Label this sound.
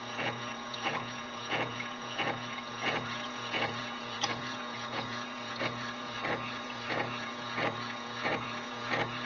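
sharpening wheel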